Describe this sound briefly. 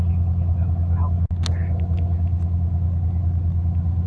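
A steady low rumble with faint distant voices.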